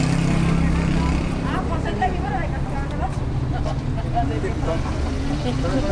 I made this recording on September 8th, 2021, at 2:43 p.m.
I used a Tascam DR-05X with its built-in microphones and a Tascam WS-11 windshield.
Original Recording:
Type: Stereo
Caminando por la Av. Miguel Alemán desde casi Blvd. Adolfo López Mateos hacia el Mercado Aldama, y luego caminando adentro y saliendo.
Esta grabación la hice el 8 de septiembre de 2021 a las 14:43 horas.